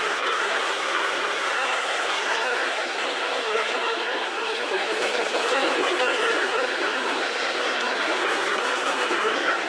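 Long freight train passing close by, a steady loud rumble and rattle of wheels on rails. First sliding-wall boxcars go by, then empty double-deck car-transport wagons, with a faint wavering high tone over the rumble.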